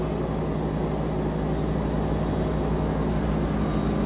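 A steady low mechanical hum with a hiss over it.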